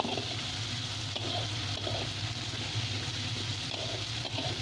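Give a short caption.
Long beans and chicken sizzling in hot oil in a metal wok, with a slotted metal spatula scraping and knocking against the pan over and over as they are stir-fried.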